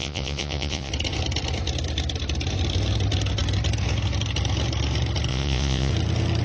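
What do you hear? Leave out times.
The engine of a car built as a giant shopping cart, running steadily as it is driven.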